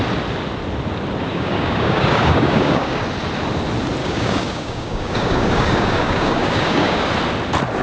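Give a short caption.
Gentle ocean waves washing onto a sandy shore: a continuous rush of surf that swells and eases.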